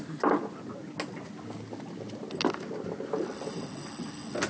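Fishing reel working under load from a hooked snapper on a hard-bent rod: mechanical clicking and gear noise, with a few sharp knocks in the first few seconds and a thin high sound about three and a half seconds in.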